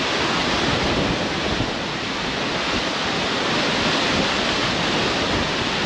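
Steady wash of sea surf on the beach, with wind buffeting the microphone.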